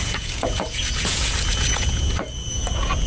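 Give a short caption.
Soaked glutinous rice being tipped from an aluminium colander into a pot of boiling mung bean porridge and stirred with a long metal ladle: irregular clinks, knocks and scrapes of metal on the aluminium pot. A steady high-pitched whine runs underneath.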